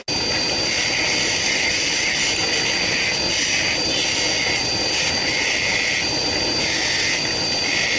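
Bench grinder running with a steady high whine while a steel chipping-hammer chisel bit is pressed against the wheel in repeated passes. Each pass is a hiss of grinding, about one a second, as the chisel tip is reground.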